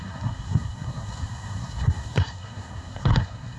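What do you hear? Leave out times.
Aerial firework shells bursting in a series of sharp booms at uneven intervals, about six in all.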